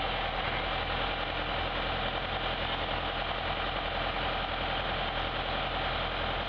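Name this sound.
tractor engine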